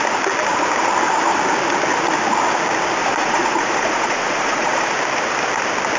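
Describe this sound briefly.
Underwater sound in shallow reef water: a steady watery hiss dotted with irregular sharp clicks and crackles.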